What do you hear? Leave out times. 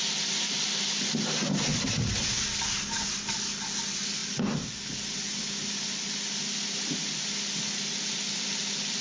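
Raw shrimp, peppers, shallots and tasso sizzling steadily in a hot skillet.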